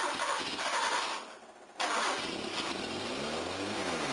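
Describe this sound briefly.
Toyota 4K four-cylinder engine, just fitted with a Weber 32/36 DGV carburettor, firing and running on its first start after the carb swap.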